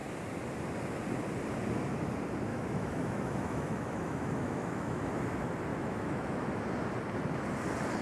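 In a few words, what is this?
ocean surf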